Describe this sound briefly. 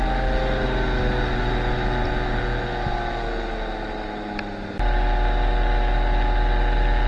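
Paramotor engine and propeller running steadily in flight, with some wind on the microphone.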